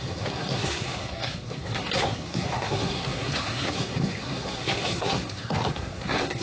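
Water trickling and splashing, with scattered knocks and clatters.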